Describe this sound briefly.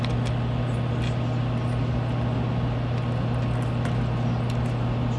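A steady low hum, unchanging throughout, with a few faint, light ticks here and there.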